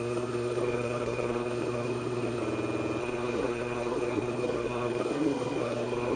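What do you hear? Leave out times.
Countertop blender motor running steadily.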